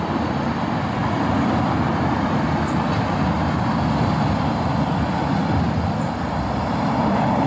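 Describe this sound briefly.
Road traffic noise: vehicles pass on the road.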